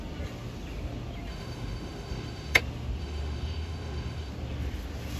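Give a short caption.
A few sharp clicks and taps from handling a green garden stake and a small plastic plant clip.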